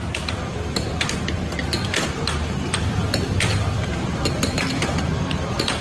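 Air hockey pucks and mallets clacking against each other and the table rails in a fast four-player game with several pucks in play: quick, uneven clacks, several a second, over a steady low hum.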